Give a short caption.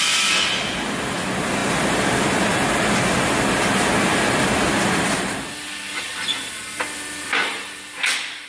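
Loud, steady, hissing machinery noise in a leaf-spring shop.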